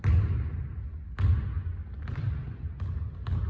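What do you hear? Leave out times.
Basketballs bouncing on a gym floor: about six sharp, irregularly spaced thuds that echo around the hall.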